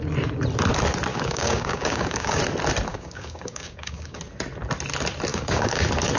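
Crunching and chewing of a Hot Mustard Doritos tortilla chip, with crinkling of the plastic chip bag, in irregular crisp crackles.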